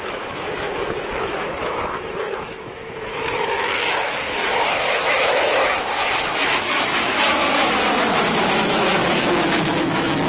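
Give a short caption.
Eurofighter Typhoon's twin EJ200 turbofans during a flying display pass: loud, continuous jet noise.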